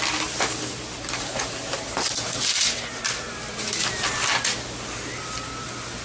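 Pages of a book being turned and flipped by hand: paper rustling with a run of short, crisp flicks, the loudest about two and a half seconds in.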